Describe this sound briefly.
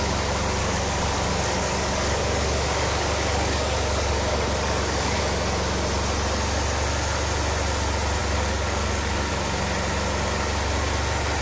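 Small petrol–LPG combo engine running steadily under load, driving a mini rice huller, with a dense steady hiss from the huller over the engine.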